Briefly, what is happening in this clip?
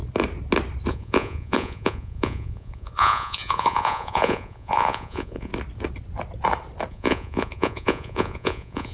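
A person biting and chewing chunks of chalk.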